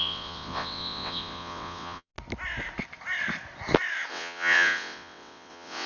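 Wild birds calling: at first a songbird's quick run of repeated chirping notes and a short trill, then, after an abrupt cut, several harsh calls with falling pitch, like crows cawing.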